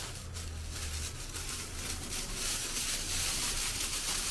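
Thin plastic disposable gloves crinkling and rustling in irregular crackles as they are pulled off and handled, over a low steady hum.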